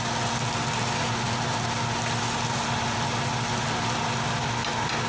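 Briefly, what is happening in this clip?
Kitchen range hood fan humming steadily over the stove, with a few light taps of the wooden spatula against the pan.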